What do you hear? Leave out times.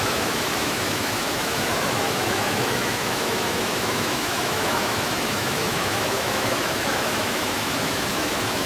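Indoor swimming pool ambience: a steady, even rush of water noise filling the pool hall, with no clear separate strokes or splashes standing out.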